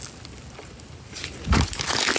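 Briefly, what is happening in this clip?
Glossy slime with small beads mixed in, squeezed and stretched by hand.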